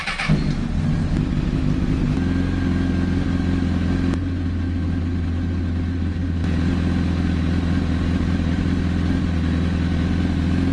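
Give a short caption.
A 2005 Honda CBR1000RR's inline-four engine is started with a short crank. It runs steadily.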